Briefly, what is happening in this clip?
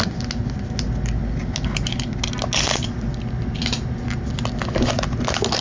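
Foil trading-card pack wrapper crinkling and crackling in the hands as it is handled and opened, in many short sharp crackles.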